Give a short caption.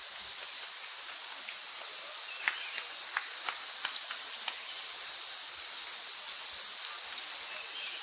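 A steady, high-pitched insect drone.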